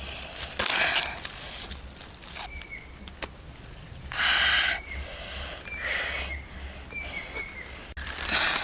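Dry leaf litter and twigs rustling and crunching in a few short bursts as they are disturbed, the biggest about half a second in, around four and a half seconds in and near the end. Faint short high chirps sound now and then between them.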